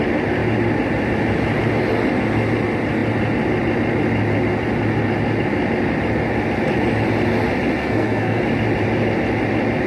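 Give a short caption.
WAP-4 electric locomotive and its passenger coaches rolling past close by as the express pulls into the station: a steady rumble of wheels on rail.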